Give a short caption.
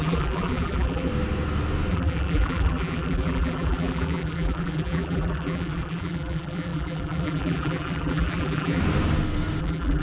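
Jelcz M121M city bus heard from inside the passenger cabin, its diesel engine running with a steady low drone.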